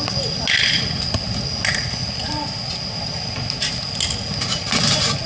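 Wood fire crackling: scattered sharp pops and snaps at irregular intervals, the loudest about half a second in. A faint steady high-pitched whine continues underneath.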